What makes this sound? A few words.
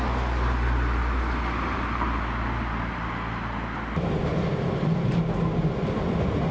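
vehicle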